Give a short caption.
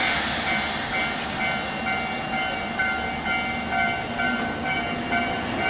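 Level-crossing warning bell ringing in a steady, evenly pulsed ding-ding while an 8500 series electric train stands on the crossing.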